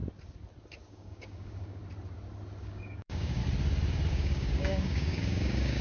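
Road traffic: a motor vehicle's engine rumbling as it passes on the street. The sound drops out for an instant a little past halfway and comes back louder.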